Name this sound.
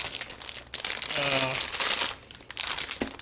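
plastic packaging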